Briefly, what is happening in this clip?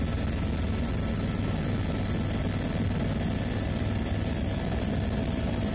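Steady helicopter engine and rotor noise, loud and unchanging, with a constant whine over a low drone.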